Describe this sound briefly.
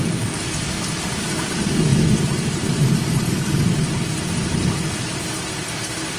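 Steady rain falling.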